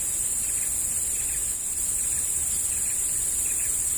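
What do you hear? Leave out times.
Steady, high-pitched insect chorus that holds unbroken throughout, over a faint low rumble.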